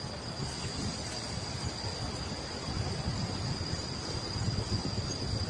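Low, steady rumble of a bicycle rolling over a wet, debris-strewn road, with wind buffeting the microphone and a faint steady high-pitched whine above it.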